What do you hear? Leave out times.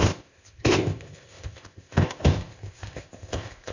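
Packing tape being peeled and torn off a cardboard box in several short rips.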